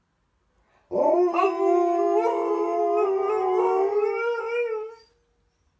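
Two Alaskan malamutes howling together, starting about a second in: two long held howls at different pitches at once, lasting about four seconds before breaking off.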